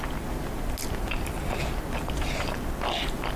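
Close-miked chewing of a mouthful of chicken enchilada, with scattered light clicks and scrapes of a knife and fork cutting food on the plate; one sharper click comes about half a second in.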